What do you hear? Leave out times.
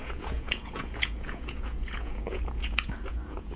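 Close-up biting and chewing of crunchy hard-shell tacos: a run of irregular, crisp crunches.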